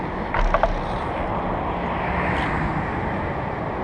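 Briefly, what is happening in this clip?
A high-revving motorcycle engine holds a steady, high-pitched note.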